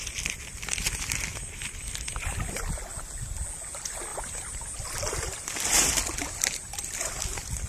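Hands rummaging in a wet plastic sack of freshly caught fish: plastic rustling and water sloshing and dripping, with scattered clicks and a louder rustle about five and a half seconds in.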